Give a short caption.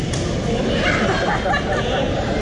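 Badminton rackets striking shuttlecocks, heard as many irregular sharp pops from several courts, with thudding footsteps. Under it runs the constant chatter of many players, echoing in a large gym.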